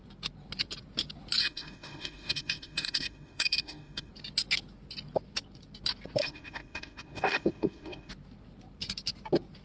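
Irregular small metal clicks and clinks from the steel blades, pivot and fittings of a vintage three-blade Shear Magic grass shears being handled and fitted together, with one louder knock about two-thirds of the way through.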